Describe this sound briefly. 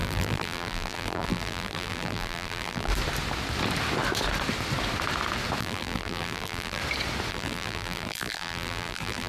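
Heavy rain falling steadily, with many scattered sharp clicks and taps and an occasional louder knock.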